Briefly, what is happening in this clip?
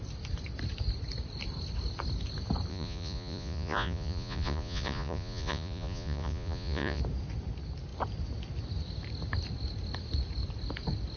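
A cat crunching dry kibble.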